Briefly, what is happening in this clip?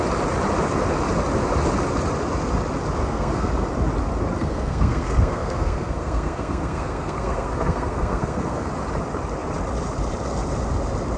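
Water washing against a concrete seawall.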